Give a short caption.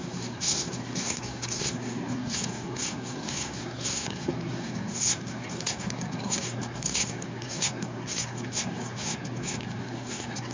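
Small metal handheld pencil sharpener's blade shaving a paper straw as the straw is twisted in it, cutting it into a spiral.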